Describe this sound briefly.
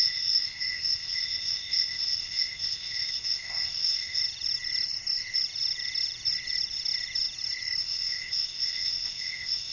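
A chorus of night insects, crickets among them, with several calls overlapping.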